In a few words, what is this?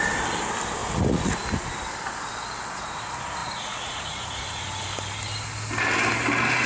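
crow call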